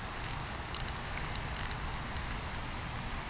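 Star drag of a baitcasting reel being turned to loosen it against a hooked fish, giving a few faint, irregular ticks over a steady low rumble.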